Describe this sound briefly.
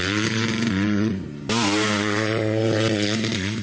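Motocross bike engine revving hard, its pitch climbing and falling over and over as the rider accelerates and shifts around the track.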